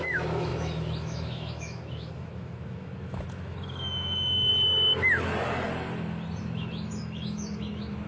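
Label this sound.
songbird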